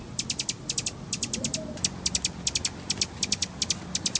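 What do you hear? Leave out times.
Hummingbird chipping.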